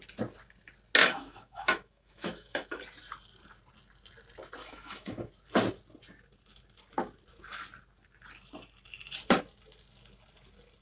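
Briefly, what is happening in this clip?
A long-handled spoon stirring marinated chicken pieces and potatoes in a stainless-steel bowl: irregular clinks and knocks of the spoon against the bowl, with soft scraping and squelching of the wet mix between.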